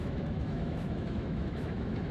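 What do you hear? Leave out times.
Steady low rumble of a Hino R260 bus's diesel engine idling, heard from inside the passenger cabin.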